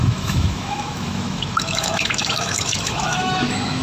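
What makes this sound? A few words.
water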